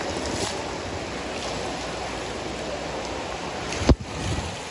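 Steady rushing and sloshing of moving water in an indoor water park pool. About four seconds in, one loud low thump.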